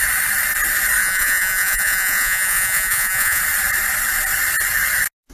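Steady hiss that cuts off abruptly about five seconds in.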